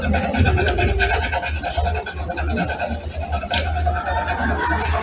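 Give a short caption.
Pencil shading on paper: rapid, faint back-and-forth scratching strokes of the graphite tip.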